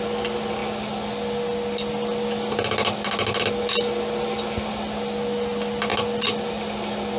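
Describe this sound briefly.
Sharp clicks and clinks of small metal parts being handled.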